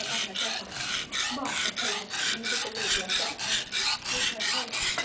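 Kitchen knife blade being sharpened on a wet whetstone: steady back-and-forth strokes of steel grinding on the stone, about three rasping scrapes a second.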